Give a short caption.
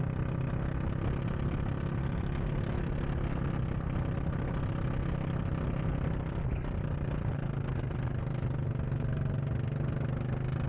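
Go-kart engine running hard through a lap, its pitch rising and falling with the throttle through the corners.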